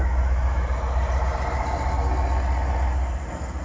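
Heavy truck engine rumbling as a dump truck drives past, over a steady low drone that drops away about three seconds in, with a single click near the start.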